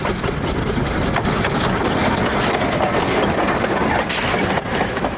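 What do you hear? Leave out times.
W class steam locomotive W934 passing close by with a train of wooden passenger carriages: a continuous clatter of wheels clicking over the rail joints as the carriages roll past.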